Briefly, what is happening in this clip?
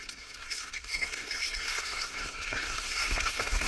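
Dry brush and branches scraping and rustling against the hunter and his camera as he pushes through thick scrub.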